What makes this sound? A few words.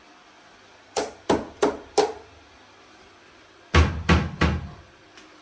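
knocking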